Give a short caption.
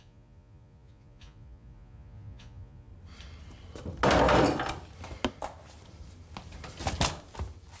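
Knocks and thuds of glasses and objects handled on a bar table.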